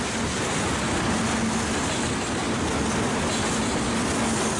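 Freight train tank cars rolling past close by: a loud, steady rumble and rush of steel wheels on the rails.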